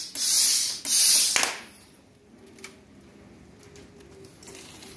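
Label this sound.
plasma cutter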